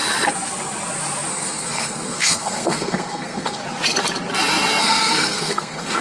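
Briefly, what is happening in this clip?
A bird calling.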